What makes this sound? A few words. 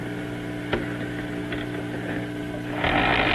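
film projector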